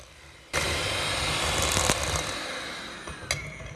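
Electric hand mixer beating butter and sugar in a glass bowl. It starts suddenly under a second in and fades away over the next two and a half seconds, followed by a couple of sharp clicks near the end.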